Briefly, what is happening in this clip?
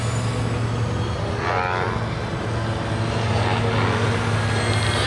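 Electric brushless motor and propeller of an RC flying wing (Turnigy L3010B-1300 with an APC 10x6 prop) droning in flight, its whine sliding up and down in pitch as throttle and distance change.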